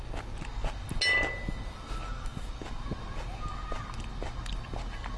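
Chewing a piece of raw poblano-type pepper, with a run of small crisp crunches and one sharper click a little under one and a half seconds in.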